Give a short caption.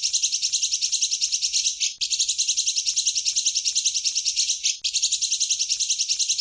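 Cucak jenggot bulbul singing in its rapid 'gacor' style.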